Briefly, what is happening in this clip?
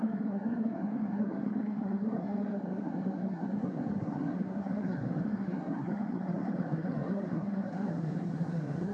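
Tram running through a tunnel with a steady low rumble.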